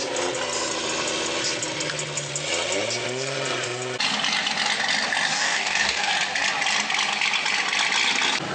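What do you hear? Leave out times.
A 2JZ-swapped Lamborghini's engine revved several times, its pitch rising and falling with each blip.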